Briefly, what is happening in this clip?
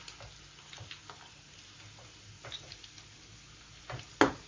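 Chicken pieces frying in hot oil in a pan, browning after their juices have cooked off: a faint steady sizzle. A utensil knocks against the pan as the pieces are turned.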